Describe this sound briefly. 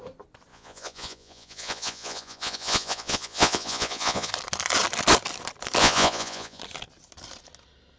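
Wrapper of a 2017 Diamond Kings baseball card pack being torn open and crinkled by hand.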